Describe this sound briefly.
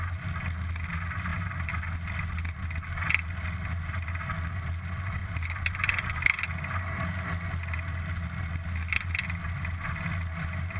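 Steady low rumble of riding a bicycle, wind and road noise picked up by an action camera on the move, with scattered small clicks and rattles.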